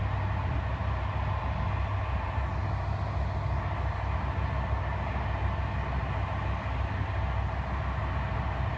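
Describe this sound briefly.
Steady running noise of a passenger train heard from inside the coach: the wheels rolling on the rails with a low rumble that holds even throughout.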